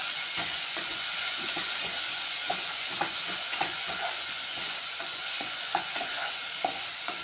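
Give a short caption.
Spice masala sizzling steadily in hot oil in a stainless saucepan.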